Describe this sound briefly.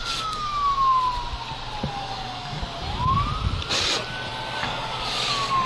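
Distant emergency-vehicle siren on a slow wail.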